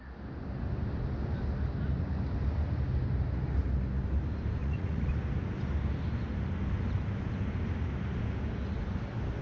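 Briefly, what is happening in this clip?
Steady low outdoor rumble of wind buffeting an action camera's microphone as the wearer walks.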